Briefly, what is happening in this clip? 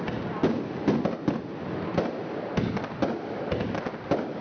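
Fireworks display: aerial shells bursting in a rapid, irregular run of bangs and crackles.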